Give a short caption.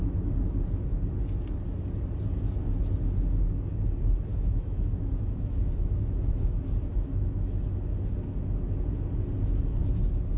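Inside the cabin of an Audi Q5 with the 2.0 TDI four-cylinder diesel, cruising steadily at about 60 km/h at low revs: a steady low engine drone mixed with road and tyre rumble.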